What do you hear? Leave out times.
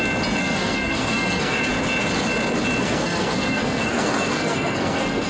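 Intermodal container train's well cars rolling past close by at speed: a loud, steady rumble and clatter of steel wheels on the rails, with a steady high-pitched ringing tone over it.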